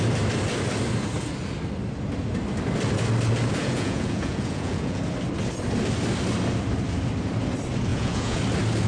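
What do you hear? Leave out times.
Railroad cars of a passing train rolling by, the wheels clattering over the rails in repeating swells.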